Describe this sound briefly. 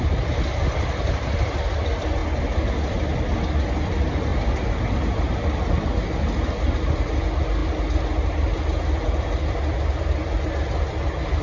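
Steady low rumble of a V/Line N class diesel locomotive's engine as it moves slowly along the track, mixed with wind buffeting the microphone.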